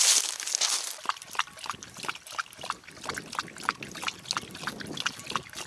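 A German shorthaired pointer chewing something wet and crunchy, making rapid irregular wet smacks and crunches, after about a second of rustling.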